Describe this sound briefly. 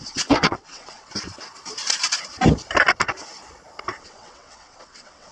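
Handling noises in a workshop: scattered knocks and clicks with some rustling as tools and the plywood workpiece are moved.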